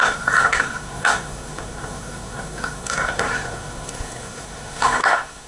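A few light clicks and taps with soft rustling as a small plastic tail skid is handled and pressed onto the foam tailplane and aluminium tail boom of a model plane. A faint steady hum lies underneath.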